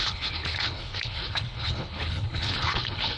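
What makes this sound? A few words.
dry leaves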